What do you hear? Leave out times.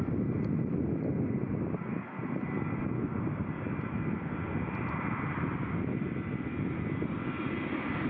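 Boeing E-3A AWACS's four TF33 turbofan engines on low approach, their noise growing steadily louder with a high whine.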